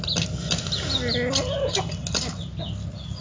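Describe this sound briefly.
A snakehead fish scraped and cut against an upright boti blade, giving runs of short, sharp scraping clicks. Hens cluck on and off between the runs.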